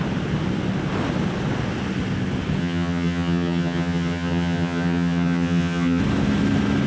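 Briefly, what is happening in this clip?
The parallel-twin engine of a 2023 Kawasaki Ninja 650 is pulling hard at highway speed in a high gear as the bike accelerates, and its note climbs slowly and steadily. Heavy wind rush runs under it.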